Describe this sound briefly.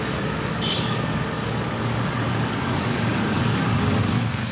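Steady road traffic passing on a highway: a continuous low rumble of engines and tyres.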